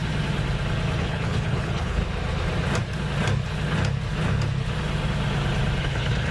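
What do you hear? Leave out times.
Lifeboat diesel engine running steadily with a low throb.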